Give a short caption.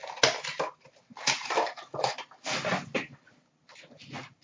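O-Pee-Chee Platinum hockey card pack wrappers crinkling and tearing as packs are ripped open and handled, in a quick, uneven run of rustles and crackles with short pauses.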